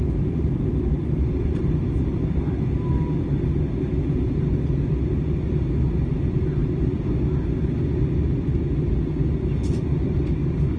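Steady low drone inside the cabin of an Airbus A321 during its descent: engine and rushing-air noise, heaviest in the low end and unchanging throughout.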